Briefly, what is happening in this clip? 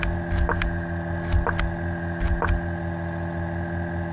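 A run of sharp single clicks, about seven at uneven spacing, as chess moves are stepped through one by one on a computer, over a steady electrical hum with many overtones.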